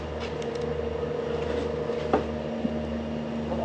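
Steady mechanical hum, as from a running appliance, with a few light clicks and a knock a little over two seconds in.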